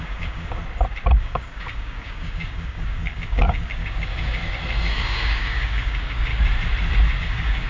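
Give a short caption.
Škoda 15T low-floor tram rolling slowly through a curve over a track crossing, its wheels knocking over the rail joints in a run of clacks.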